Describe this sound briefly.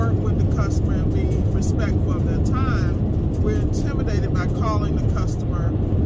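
Steady low rumble of tyre and engine noise inside a car cruising at highway speed. A voice talks on and off over it.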